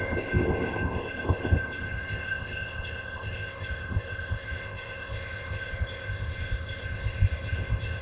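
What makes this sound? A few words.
train horn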